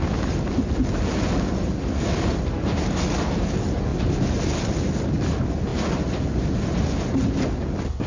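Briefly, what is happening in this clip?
Category 4 hurricane eyewall wind blowing with driving rain, buffeting the microphone in a dense, loud rush.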